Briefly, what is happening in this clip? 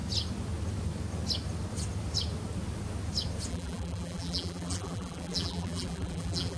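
Eurasian tree sparrows chirping.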